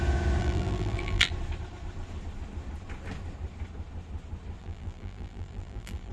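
Twin Volvo Penta diesel engines of a Duchess 29 motor cruiser running; about one and a half seconds in, a click at the helm controls, and the sound drops to a quieter, lower, uneven diesel idle.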